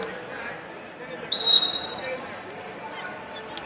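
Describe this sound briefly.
Ambience of a large wrestling arena: a steady haze of distant, echoing voices from the hall, broken by a few sharp slaps or thuds.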